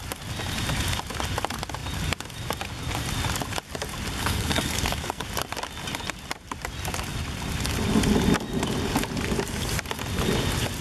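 Steady rain falling on leaves and a puddle, with many sharp crackling ticks of close drops.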